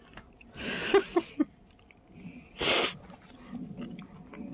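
A person's brief non-speech vocal sounds: about half a second in, three quick pitched bursts, then a short, sharp breathy burst about a second later.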